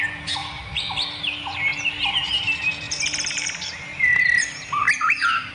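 Several wild songbirds singing at once: overlapping whistled notes, chirps and quick pitch glides. A fast rattling trill comes about three seconds in, and a louder call follows just after.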